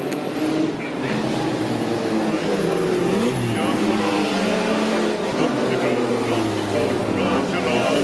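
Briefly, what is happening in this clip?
Bugatti Type 35 racing cars' straight-eight engines accelerating hard past one after another. Each engine's pitch climbs and drops again at the gear changes.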